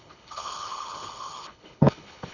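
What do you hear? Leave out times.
A wooden armoire being opened and handled: a run of knocks and clicks.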